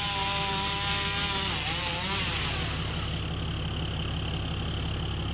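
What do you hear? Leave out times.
An engine running with a steady low drone.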